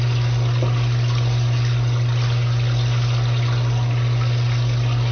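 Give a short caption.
1993 Brastemp Mondial rotary top-loading washing machine filling: water pours steadily into the tub over a constant low hum, with a couple of faint knocks.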